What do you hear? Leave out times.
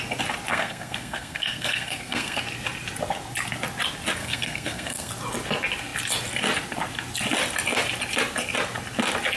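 A person eating close to the microphone: chewing and biting, with many short, irregular mouth and bite sounds.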